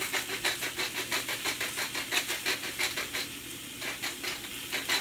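Hand-twisted spice grinder grinding seasoning in quick rhythmic strokes, about six a second, with a short pause about three and a half seconds in. Oil sizzles steadily in a hot pan underneath.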